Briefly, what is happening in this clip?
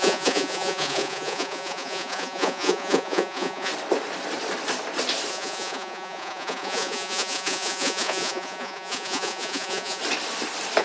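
A gloved hand and cloth rubbing and scrubbing sofa upholstery with cream cleanser, with scattered small knocks and squeaks.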